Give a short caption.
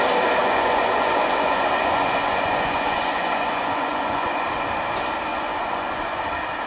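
Passenger coaches of a long-distance train rolling past on the rails.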